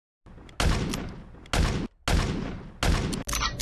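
A string of about five loud gunshots, each ringing out briefly, spaced roughly half a second to a second apart, starting after a moment of silence, with a few quicker, smaller cracks near the end.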